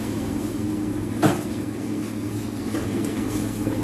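Steady low hum of a Singapore MRT train running, heard from inside, with one sharp click about one and a half seconds in.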